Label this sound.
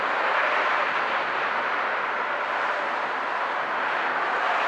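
road traffic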